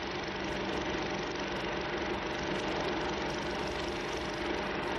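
Steady hiss with a faint low hum, even and unchanging, with no other sound.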